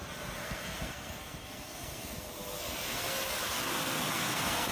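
Ford Endeavour SUV's diesel engine working hard as it climbs through soft dune sand toward the microphone, a continuous roar that grows steadily louder.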